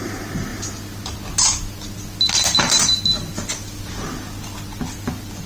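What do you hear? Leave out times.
Small plastic clicks and taps from a memory card being pushed into the battery and card compartment of a Canon PowerShot G7 X Mark II compact camera.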